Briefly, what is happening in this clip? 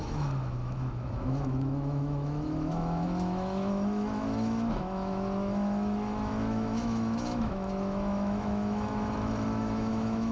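Renault Clio F2000 rally car's 2-litre four-cylinder engine at full stage pace, heard from inside the cabin. The revs climb and drop sharply again and again as it shifts gears and lifts or brakes for corners.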